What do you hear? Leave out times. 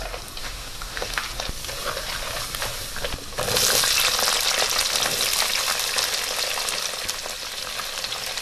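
Coconut pieces sizzling in hot oil in a clay pot, stirred and scraped with a spatula. A few scraping clicks come first as spice powder is scraped out of a metal pan.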